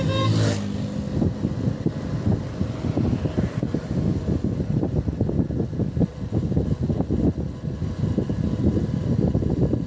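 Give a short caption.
Bajaj Platina motorcycle's single-cylinder engine running steadily while riding along a road, with low fluttering road and wind noise.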